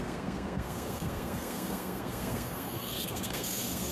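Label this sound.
spray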